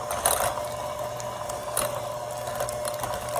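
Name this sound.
hand mixer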